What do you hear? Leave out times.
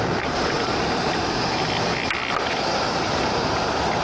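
Steady wind noise.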